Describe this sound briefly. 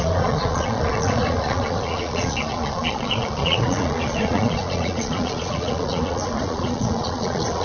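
Outdoor ambience.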